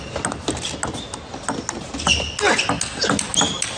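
Table tennis rally: the plastic ball clicking sharply off the players' bats and the table in quick succession, the hits getting louder in the second half. A few short squeaks of shoes on the court floor come in among the hits.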